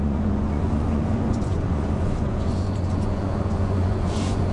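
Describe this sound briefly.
Intercity bus engine running steadily under way with road noise, heard from inside the cabin as a continuous low drone.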